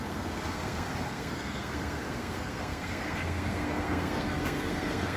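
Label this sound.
road traffic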